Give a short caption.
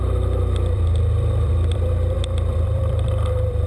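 ATV engine running under load through shallow water, its pitch rising and falling with the throttle over a steady low rumble.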